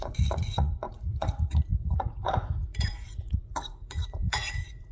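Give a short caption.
Metal fork clinking and scraping against a bowl while tossing noodles, a dozen or so irregular strikes with a brief ring.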